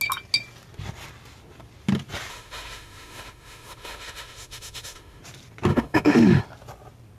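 Art supplies clinking and rattling as they are handled, with a couple of sharp, ringing clinks about half a second in and softer ticking after. A short burst of voice comes near the end.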